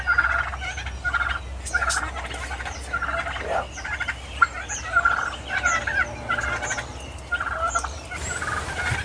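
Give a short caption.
Wild turkey toms gobbling.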